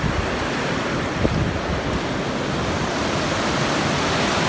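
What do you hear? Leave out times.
Surf breaking on a sandy beach.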